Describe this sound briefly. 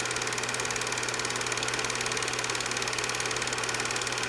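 8mm movie projector running.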